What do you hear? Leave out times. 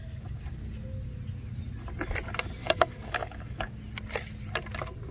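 Hands working a tape measure and a felt-tip marker against a plastic bucket.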